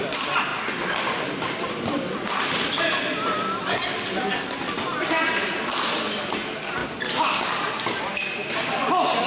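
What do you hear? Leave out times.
Badminton rallies: rackets striking the shuttlecock again and again, with players' feet on the court, over crowd voices in a large hall.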